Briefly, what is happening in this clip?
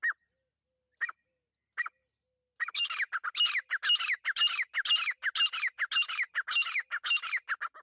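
Grey francolin calling.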